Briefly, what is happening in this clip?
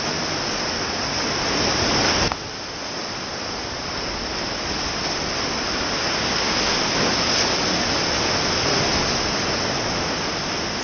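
Whitewater rapids rushing and churning around an inflatable raft in a steady loud wash of water noise.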